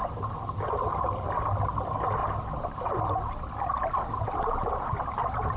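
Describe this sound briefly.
Muffled water sloshing and gurgling.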